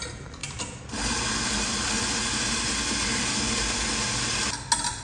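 Electric espresso grinder running for about three and a half seconds, grinding coffee beans straight into a portafilter, then cutting off abruptly. A few light clicks come before it starts, and one sharp click just after it stops.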